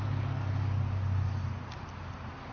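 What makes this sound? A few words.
vehicle engine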